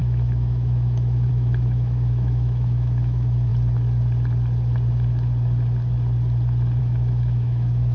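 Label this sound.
pouring liquid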